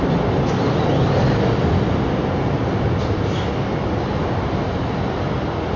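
Steady low rumble of road traffic, with a few faint high chirps over it.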